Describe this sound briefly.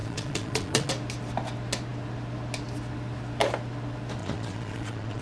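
A plastic tub of raw chicken livers tipped and shaken out into a blender jar: scattered short clicks and taps of the tub against the jar.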